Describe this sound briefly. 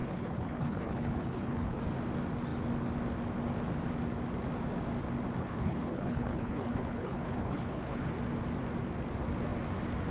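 Steady low mechanical hum with one constant tone over a rumbling wash of noise, unchanging throughout.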